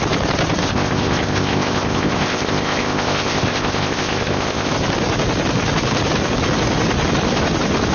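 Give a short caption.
Helicopter noise heard from on board.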